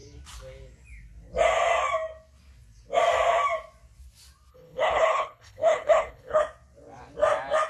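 Chicken calling: three loud drawn-out calls about a second and a half apart, then a quick run of shorter calls.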